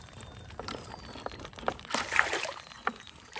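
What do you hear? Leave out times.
Shallow muddy water splashing and sloshing in irregular bursts as a mud crab is handled and tied in it.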